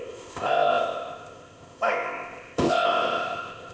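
Three short shouted calls during kickboxing partner drills in a gym hall, each one trailing off. A sharp slap of a strike landing comes near three seconds in.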